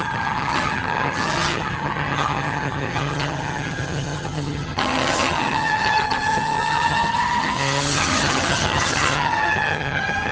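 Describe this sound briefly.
Drift cars sliding sideways under power: engines revving up and down as the throttle is worked, with tyres squealing and screeching on the asphalt. The sound changes abruptly a couple of times as one car's pass gives way to another.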